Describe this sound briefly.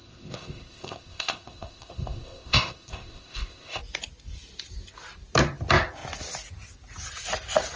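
Knife blade scraping and cutting through the tape seal on a small rigid cardboard box, with light scratches and clicks.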